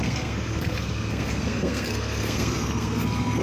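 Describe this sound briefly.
Vehicle engine running steadily at low speed over a rough, rutted mud track, with scattered knocks and rattles from the bumps.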